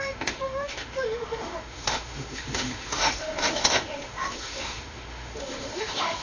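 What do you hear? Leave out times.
A metal spoon stirring pork in sauce in a large metal wok.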